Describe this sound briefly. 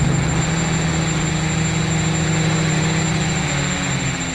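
A DIY 330-size quadcopter's brushless motors and propellers whining, heard from the camera on board. The pitch rises and falls as the throttle changes.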